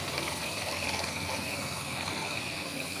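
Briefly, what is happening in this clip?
Borewell drilling rig running steadily while drilling, its engine and drill head making a continuous mechanical noise with a strong hiss, as muddy water and cuttings flush out of the bore.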